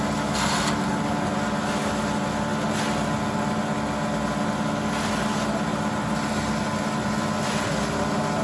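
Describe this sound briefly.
Engine-driven forage choppers running steadily.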